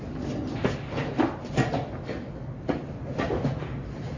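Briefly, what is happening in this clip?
Wooden chess pieces knocking on a wooden board and a chess clock being pressed during fast blitz play: a series of irregular sharp knocks and clicks over steady room noise.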